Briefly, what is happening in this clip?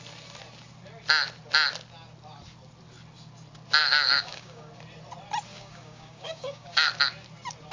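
Eight-week-old German Shorthaired Pointer puppy barking in play.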